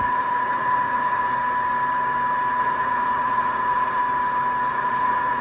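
Wood lathe motor running slowly, giving a steady high whine and hiss that does not change.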